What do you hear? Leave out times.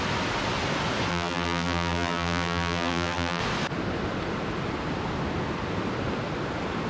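Steady rush of a fast river flowing over rocks.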